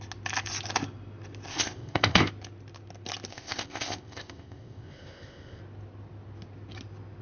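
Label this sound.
card wrapper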